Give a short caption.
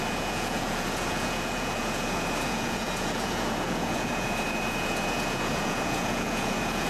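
Steady running noise of a twin-screw polystyrene sheet extrusion line: motors and roll stack running with a constant hum and a thin high whine.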